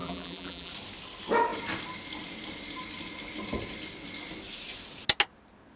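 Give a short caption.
Kitchen faucet running onto a ceramic bowl being rinsed in the sink, a steady splashing hiss with a few light knocks.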